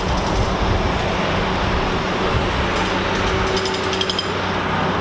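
Steady engine and traffic noise beside a highway: a constant low engine hum under a loud rushing noise.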